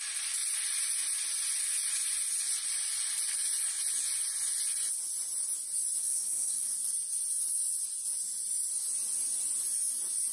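Oxygen-fuel hand torch flame hissing steadily as it heats cast aluminum toward brazing temperature. About four and a half seconds in, the hiss thins to a lighter, higher sound.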